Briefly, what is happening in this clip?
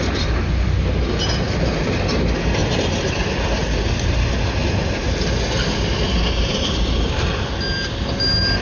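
Distant jet roar of an Airbus A320-232's IAE V2500 turbofans as the airliner climbs out after takeoff: a steady rushing noise with a low rumble that swells and fades.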